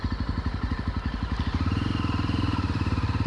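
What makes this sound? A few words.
motorcycle engine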